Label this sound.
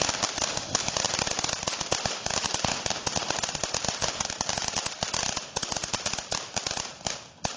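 firework fountain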